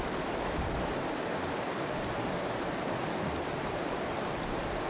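Rushing water of river rapids, a steady, even rush.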